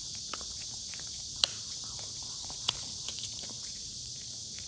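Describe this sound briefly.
Maltese dog rooting its nose through a fabric mat: soft rustling and small scattered clicks.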